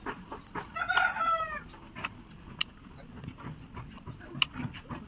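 Scattered clicks and smacks of eating, with one brief high-pitched call lasting just under a second, about half a second in.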